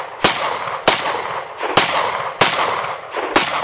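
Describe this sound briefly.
A 10.5-inch-barrel AR-15 pistol in 5.56 firing semi-automatic.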